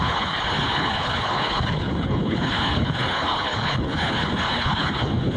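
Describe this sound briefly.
Wind buffeting the microphone in a loud, steady rush, with the jet engine noise of a heavy Airbus A330 landing and rolling out mixed in.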